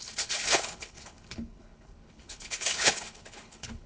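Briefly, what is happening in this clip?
Panini Prizm basketball card blaster box being opened and its foil-wrapped packs handled.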